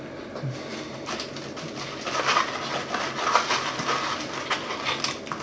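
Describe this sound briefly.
Paper tea bag, cardboard box and cellophane wrapper handled: soft rustling.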